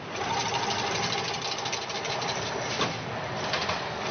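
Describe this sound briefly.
Automatic single-wire chain link fence machine running, weaving wire into mesh.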